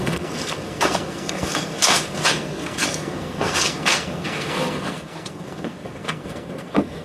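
Hand-handling noise from working the headliner fabric: a string of short rustling swishes, loudest through the middle, then one sharp click near the end.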